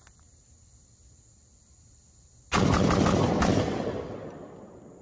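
GForce Arms GF99 12-gauge semi-automatic shotgun fired rapidly, about five shots in about a second starting about two and a half seconds in, with the reports echoing away afterward. The action cycles on every shot.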